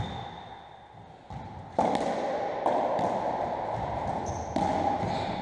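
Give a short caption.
A racketball (squash57) rally in a squash court.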